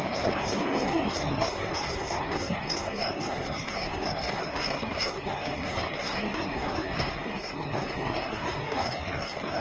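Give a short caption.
Great tit nestlings begging in the nest: a continuous high-pitched chorus of rapid, overlapping cheeping calls.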